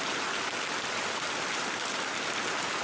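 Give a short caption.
Heavy rain falling steadily on broad plant leaves and wet ground, an even, unbroken hiss of drops.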